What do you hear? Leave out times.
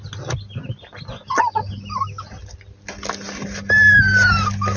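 A small dog whining in a few short, high, falling cries.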